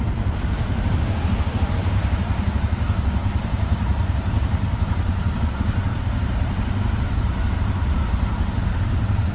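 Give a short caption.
Royal Enfield Himalayan 411cc single-cylinder motorcycle engines running at low speed while the bikes ride off slowly, heard close up from one of the bikes.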